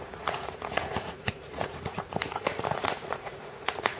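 Irregular crinkles and clicks of a mailing envelope being handled and turned in the hands.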